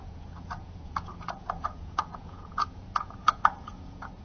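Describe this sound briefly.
Ratcheting wrench clicking in short, irregular runs of sharp clicks while the carburetor mounting nuts on a Farmall H are tightened.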